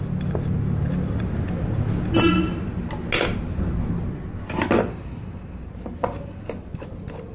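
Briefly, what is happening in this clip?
Metal clinks and knocks from handling a ceiling fan's motor housing: two ringing clinks.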